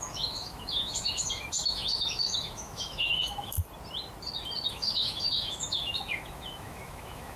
Coswig (Anhalt), Deutschland - Kliekener Aue - Vogelstimmen
Die Kliekener Aue ist ein Naturschutzgebiet in der Elbaue nahe Wittenberg - Seen, Feuchtgebiete, Wiesen, Erlenbruchwald. Man hört den Gesang eines Drosselrohrsängers im Schilf, im Hintergrund schnatternde Graugänse im Flug.
Sachsen-Anhalt, Deutschland, 29 April 2022, 15:27